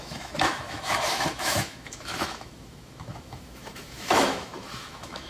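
Foil-wrapped trading card packs and a cardboard blaster box being handled: a sharp click near the start, light rustling, and one short, louder rustle past the middle.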